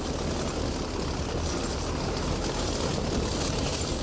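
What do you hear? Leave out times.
NSU Kettenkrad half-track's Opel four-cylinder petrol engine running steadily under way, a continuous low rumble heard from on board.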